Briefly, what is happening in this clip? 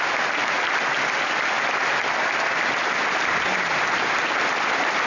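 Large audience applauding steadily after a speech, a dense, even sound of many hands clapping in a large hall.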